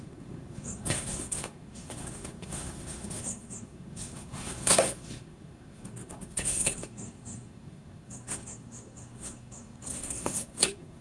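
Artificial flower stems and leaves rustling and scraping as they are handled and pushed into a vase, in faint irregular bursts, the loudest about five seconds in.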